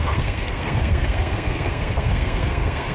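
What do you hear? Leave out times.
Wind buffeting an outdoor microphone: an uneven, fluctuating low rumble under a faint rushing hiss.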